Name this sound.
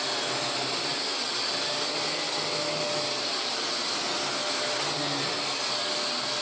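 vacuum cleaner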